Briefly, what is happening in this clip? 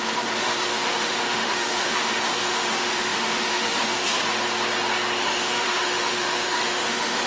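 Paint spray gun hissing steadily as black acrylic enamel is sprayed on in full wet coats, over a steady motor hum.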